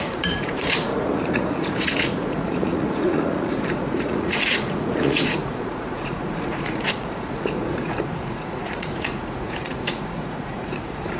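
Close-miked eating of fried instant noodles: a few short slurps as strands are drawn in off chopsticks, the loudest about four and a half seconds in, then softer wet chewing clicks.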